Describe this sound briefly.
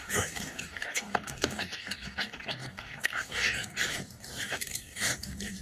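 Close-miked eating sounds: wet chewing, sucking and smacking on a chicken drumstick, with many sharp mouth clicks and repeated hissy slurps.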